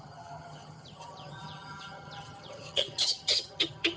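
Baby monkey calling: faint chirps and a thin whine at first, then, about three seconds in, a quick run of about eight loud, shrill squeaks.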